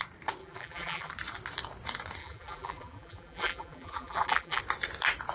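Clear plastic wrapping crinkling as new crankshaft main bearing shells are worked free by hand, with scattered small clicks and one sharper click about five seconds in.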